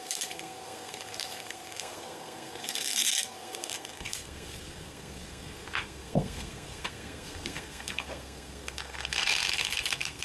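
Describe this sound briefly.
Hand-handling noises of small craft work on a tabletop.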